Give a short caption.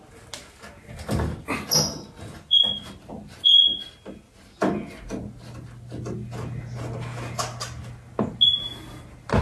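Screwdriver taking the screws out of a dryer door hinge.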